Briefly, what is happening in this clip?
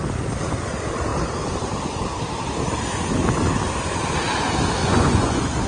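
Surf washing on a beach, with wind buffeting the microphone.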